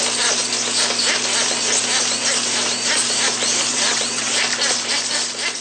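Futaba hobby servos of a Delrin robot arm whirring in rapid short bursts as the arm jerks and scrapes about on carpet, over a steady low electrical hum. The sound cuts off abruptly at the end.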